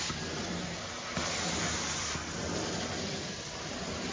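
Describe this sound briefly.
Carpet-cleaning extraction wand running: a steady vacuum rush.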